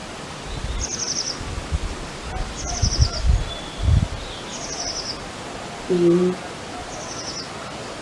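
A small bird singing a short, high, rapid trill, repeated four times about every two seconds. Low rumbles come and go through the first half.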